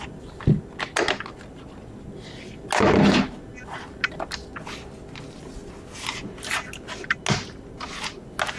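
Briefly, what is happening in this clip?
Bottom cover of a Samsung 900X laptop being pried loose around its edges and lifted off: a long run of short, sharp clicks and snaps.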